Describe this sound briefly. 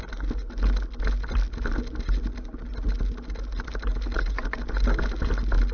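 Mountain bike ridden fast over a bumpy forest trail and through long grass: a constant rumble and rattle from the tyres and frame, with heavy low buffeting on the microphone.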